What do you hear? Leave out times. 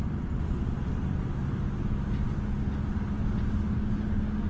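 Engine and road noise inside a 2021 GAZ A64R45 minibus with an Evotech engine, driving along.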